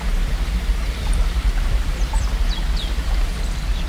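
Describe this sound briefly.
Forest stream trickling, with a steady low rumble of wind on the microphone and a few short, high bird chirps scattered throughout.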